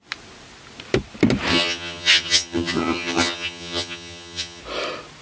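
Handling noise from a phone being held and moved about inside a car: scattered clicks and taps, a dull knock about one and a half seconds in, and a short rustle near the end.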